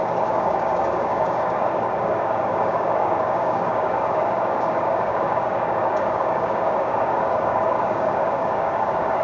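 Coin-laundry machines running, giving a steady, loud mechanical drone with no change in pitch or level.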